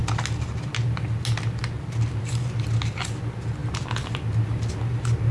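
Origami paper being folded and pressed by hand: faint scattered crinkles and small clicks as the creases are worked, over a low steady hum.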